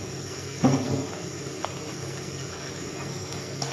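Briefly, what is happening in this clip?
A pan of milk curdled with lemon juice bubbling at a steady boil.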